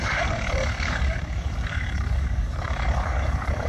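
North American B-25J Mitchell's two Wright R-2600 radial engines running at low power as the bomber rolls out after landing, a steady low rumble.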